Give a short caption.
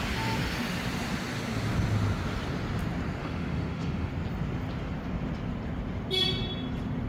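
City street ambience: a steady rumble of road traffic.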